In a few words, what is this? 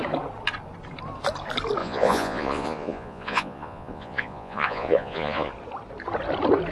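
paddle strokes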